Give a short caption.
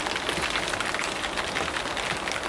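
Steady rain falling, with many individual drops tapping close by in quick, irregular succession.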